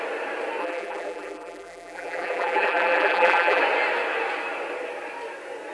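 Stand-up comedy audience laughing: a wave of crowd laughter that dips about one and a half seconds in, swells again and then slowly fades.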